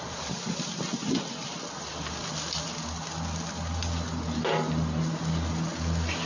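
Meat sizzling over a charcoal grill, with a sharp knock about four and a half seconds in and a low rumble coming in partway through.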